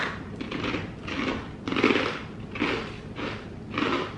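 Crunching of thick, double-layered baked garlic and Parmesan pita chips being chewed, a run of crisp crunches about every half second, with a sharp click near the end.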